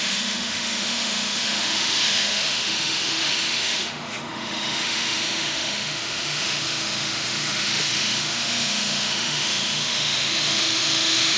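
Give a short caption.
Welding on an exhaust pipe: a steady crackling hiss that breaks off briefly several times as the welder stops and starts.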